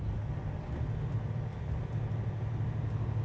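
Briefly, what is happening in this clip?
Truck engine and road noise heard inside the cab while driving.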